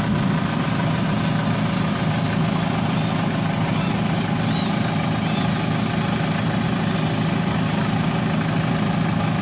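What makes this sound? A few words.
vehicle engine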